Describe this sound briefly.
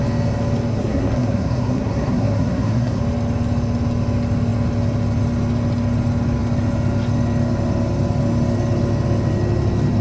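John Deere 5830 self-propelled forage harvester running steadily, heard from inside its cab: an even low drone with a steady hum on top.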